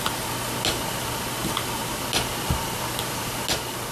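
Small wooden-handled rubber stamp tapped down onto paper, printing red holly-berry dots: three sharp taps about a second and a half apart, with fainter ticks between them.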